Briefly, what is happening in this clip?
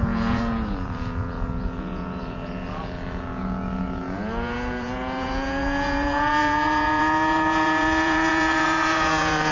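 Radio-controlled model T-28 Trojan flying passes, its engine and propeller giving a steady pitched note.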